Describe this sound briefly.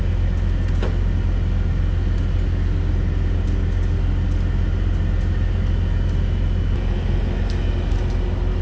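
Heavy wrecker's diesel engine running steadily while its boom and slider hydraulics are worked, with a few light clicks and clanks scattered through.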